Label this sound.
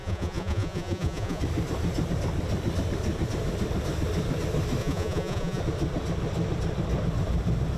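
steam train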